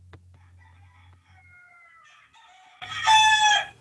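A bird call: a single loud, pitched call lasting just under a second near the end, after about three seconds of low background with faint thin tones.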